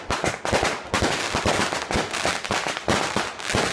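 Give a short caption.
Fireworks display.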